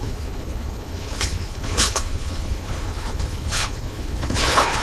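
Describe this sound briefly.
Work handling noises.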